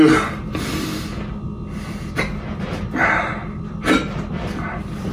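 A man's heavy breathing and gasps after a bite of wing with very hot sauce, starting with a short grunt and with a sharp catch of breath about three and a half seconds in.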